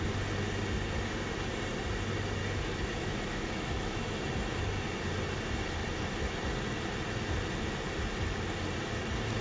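Steady rushing noise with a low hum inside a car's cabin, unchanging throughout.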